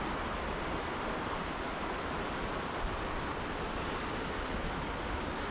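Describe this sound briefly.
Steady rushing of flowing river water, an even noise that does not change.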